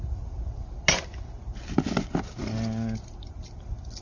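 Sharp metallic click about a second in, then a softer click about a second later, as a steel hive frame grip and other beekeeping hand tools are handled.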